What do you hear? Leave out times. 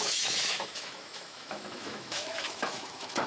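Building work with hand tools.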